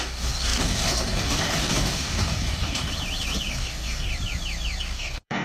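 Heavy concrete mixer truck's engine running, a loud steady noise with a strong low rumble. About halfway through, a high warbling tone sweeps up and down over it, quickening to several sweeps a second. The sound cuts off abruptly near the end.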